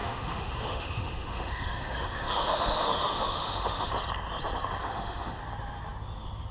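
Electric RC buggy's brushed motor and gears whining as it runs over a dirt track, over a steady low rumble. It gets louder about two and a half seconds in, then eases off.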